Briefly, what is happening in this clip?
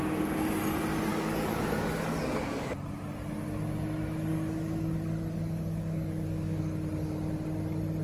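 Caterpillar D7 bulldozer's diesel engine running steadily under work.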